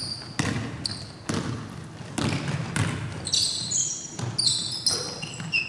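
Basketball dribbled on a hardwood gym floor, about one bounce a second, with sneakers squeaking on the floor in short high chirps, several at once around three and a half to five and a half seconds in.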